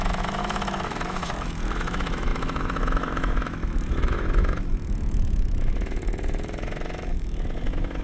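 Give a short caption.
Small dirt bike's engine running and revving as it pulls away and rides across the sand, its pitch rising and falling with the throttle.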